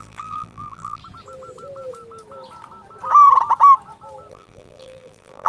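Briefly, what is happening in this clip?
Zebra dove (perkutut) singing its rolling coo.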